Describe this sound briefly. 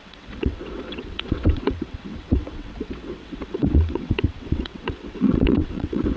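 Footsteps through snow and undergrowth, with handling knocks and rubbing from a rifle carrying a barrel-mounted camera.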